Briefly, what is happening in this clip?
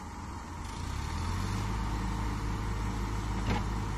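Sonalika tractor's diesel engine running under load in churned mud, with a backhoe loader's engine running alongside.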